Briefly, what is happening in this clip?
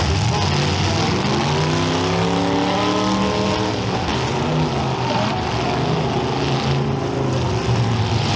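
Several demolition derby cars' engines running hard at once, revving up and down in long sweeps as the cars push against each other while locked together in a pile-up.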